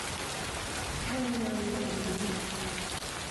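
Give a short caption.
Steady heavy rain falling and splashing, an even hiss.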